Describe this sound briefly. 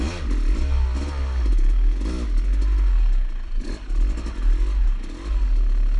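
Dirt bike engine being ridden, its revs rising and falling over and over, under heavy wind rumble on the microphone. There are occasional sharp knocks and clatter.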